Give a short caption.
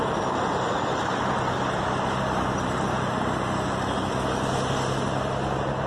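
Steady road traffic noise, with a low, even engine hum underneath.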